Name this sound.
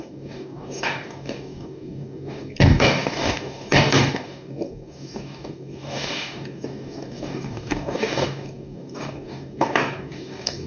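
cutlery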